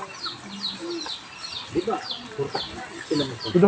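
Chickens clucking and peeping: a run of short, high, falling chirps, then a louder outburst near the end.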